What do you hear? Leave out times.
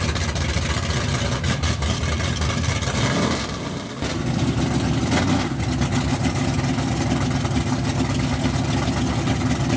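1964 Ford Galaxie's FE big-block V8 running at idle, revved briefly a few times.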